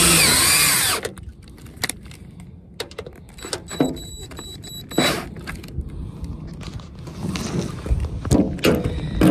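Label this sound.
drill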